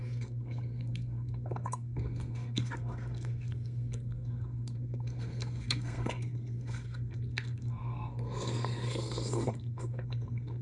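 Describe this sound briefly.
A person chewing Flamin' Hot Cheetos mac and cheese close to the microphone, with many short, irregular mouth clicks. A steady low hum runs underneath.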